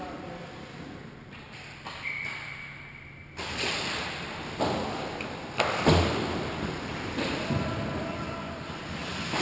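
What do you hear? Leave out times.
Ice hockey play echoing around an indoor rink.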